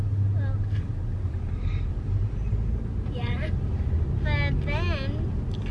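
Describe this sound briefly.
Steady low rumble inside a car's cabin.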